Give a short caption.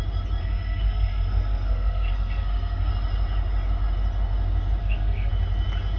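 Twin EMD WDG4D diesel-electric locomotives, each with a 16-cylinder two-stroke diesel engine, running at low power as they roll slowly by. They give a steady low engine rumble with a faint even hum of higher tones over it.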